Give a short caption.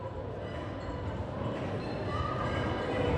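Steady low rumble of a large gym's background noise, growing slightly louder, with faint indistinct voices in it.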